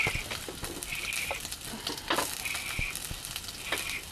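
Sausage patties frying in a pan, sizzling with frequent sharp crackling pops, a loud one about two seconds in. A short high note recurs about every second and a half.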